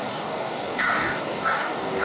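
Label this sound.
train horn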